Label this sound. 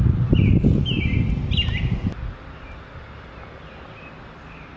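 songbird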